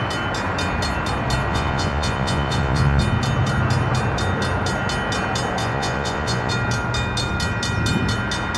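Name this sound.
crossing bell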